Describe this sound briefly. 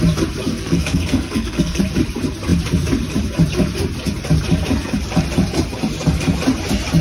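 Pedal boat's paddle wheel churning the lake water, a low sloshing that surges and falls in an even rhythm.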